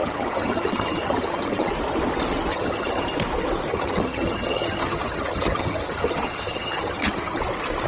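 Steady outdoor hiss with a short high note repeating about every two seconds, and four sharp clicks of a trekking pole tip and footsteps striking rock.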